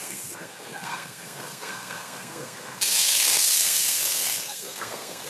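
Meat skewers sizzling in a hot frying pan: a loud hiss that starts abruptly about two and a half seconds in and lasts about a second and a half, over quieter kitchen sounds before it.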